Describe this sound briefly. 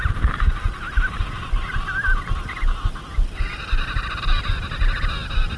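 Emperor penguin colony calling: many adults and chicks calling at once in a continuous, overlapping chorus, with a low rumble underneath.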